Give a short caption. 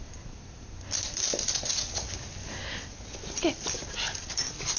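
Two dogs, a corgi and a Schnoodle, growling in play while tugging a rope toy.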